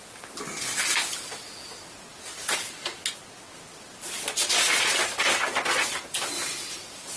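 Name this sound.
glass and paper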